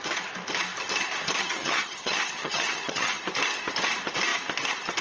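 Homemade bicycle-crank water pump being turned by hand: the bike chain, sprocket and pump linkage clatter in a steady run of metallic clicks and clanks.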